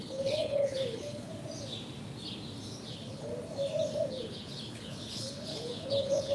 Sound effects > Animals
Sparrows doves 01 2022.04
Strong, noisy ambience. Sparrows and doves from the neighborhood. Morning recording if i recall.
ambience, birds, dove, sparrow